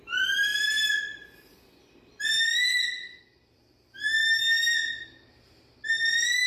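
Short-toed snake eagle calling: four whistled calls about a second long each, under two seconds apart, each rising slightly in pitch and then held.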